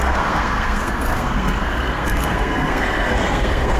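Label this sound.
vehicle engines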